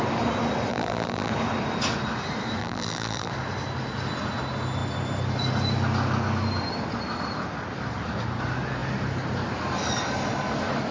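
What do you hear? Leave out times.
Union Pacific maintenance-of-way train approaching on the rails.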